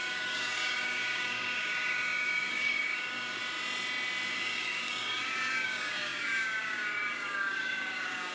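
Jet JWL-1236 wood lathe running with a steady whine from its Reeves variable-speed belt drive. About halfway through, the pitch starts to fall steadily as the speed lever is moved and the spindle slows.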